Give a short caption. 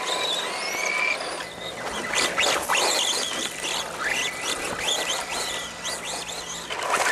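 Electric RC rally cars' motors whining, with several overlapping whines rising and falling in pitch as the cars speed up and slow down.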